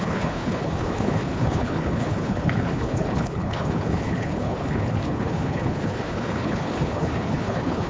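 Steady rushing noise throughout, with faint light clicks from hands mixing marinated pork and garlic in a stainless steel bowl.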